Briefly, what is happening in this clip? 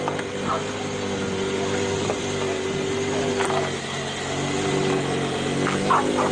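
Supercharged BMW S85 V10 engine of an M5 with a G-Power SK1 kit idling steadily through its four tailpipes, the note shifting slightly in pitch a couple of times.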